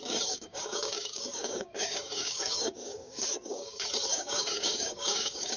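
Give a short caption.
Metal spatula scraping and stirring around the inside of a metal wok (kadai) that holds a little cooking oil.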